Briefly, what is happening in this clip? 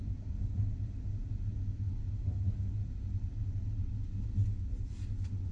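Steady low rumble of a passenger train running along the track, heard from inside the carriage.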